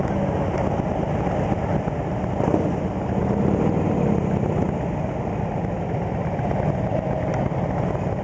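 Several cruiser and touring motorcycle engines running together, idling and rolling off slowly as a pack pulls out.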